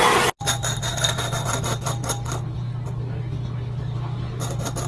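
A round-brush hair dryer blows steadily, then stops abruptly under half a second in. It is followed by runs of rapid light clicks with a faint ringing, over a low steady hum.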